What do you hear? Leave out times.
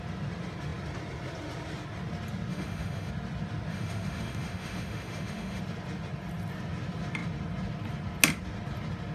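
Steady low rumble of background noise.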